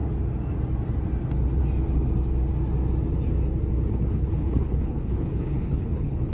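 Ferry's engines running with a steady low drone, heard on the open deck.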